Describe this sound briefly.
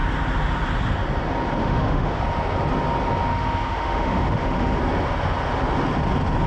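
Steady low rumble of an idling heavy diesel truck, with a thin steady high tone running through it.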